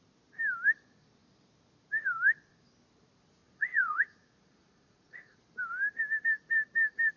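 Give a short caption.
A person whistling to a puppy: three swooping notes, each dipping down and back up.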